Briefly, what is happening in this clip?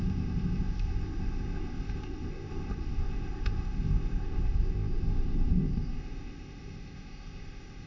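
Twin Otter's Pratt & Whitney Canada PT6A turboprop engines running on the ground, heard inside the cockpit as a steady drone with a low rumble.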